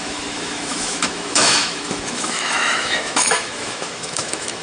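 A few sharp knocks and clicks, the loudest about one and a half seconds in, with smaller clicks around three and a half seconds in.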